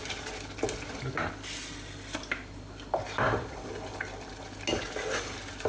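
A spoon stirring thick risotto in a saucepan, with scattered scrapes and knocks against the pan, the loudest about three and a half seconds in.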